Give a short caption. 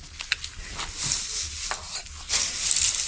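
Clear plastic bags rustling and crinkling, with scattered small clicks of nuts being handled and dropped into bowls.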